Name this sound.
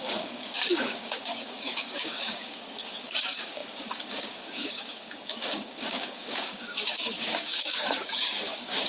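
torch fire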